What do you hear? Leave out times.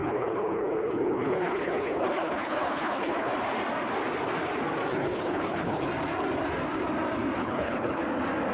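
Twin-engine Sukhoi Flanker-type jet fighter flying a display, its engines giving a steady loud jet noise with slowly sweeping tones as it passes.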